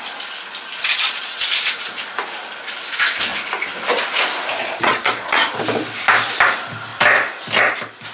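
A kitchen knife tapping and scraping on a wooden chopping board in irregular knocks as garlic and a red onion are peeled and trimmed.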